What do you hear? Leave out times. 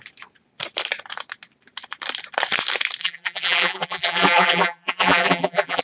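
Foil wrapper of a football trading-card pack crinkling and tearing as it is ripped open and the cards slid out.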